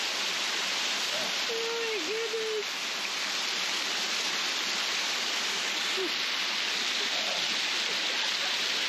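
Waterfall: the steady rush of water pouring over rock. A brief tone sounds about one and a half seconds in.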